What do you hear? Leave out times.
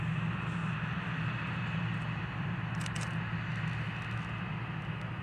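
A Boeing 787's jet engines running at taxi power: a steady noise over a constant low hum.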